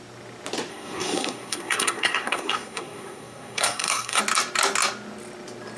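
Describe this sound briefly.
Encon Empress ceiling fan running with a faint, steady low hum, overlaid by several bursts of rapid clicking and rattling.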